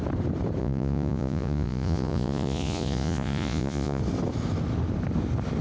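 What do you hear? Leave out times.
Wind buffeting the microphone of a moving motorcycle, a steady rumbling roar mixed with road and engine noise.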